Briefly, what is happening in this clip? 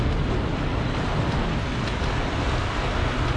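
Wind rushing over the microphone of a camera on a moving bicycle: a steady, loud rumbling rush, heaviest in the low end.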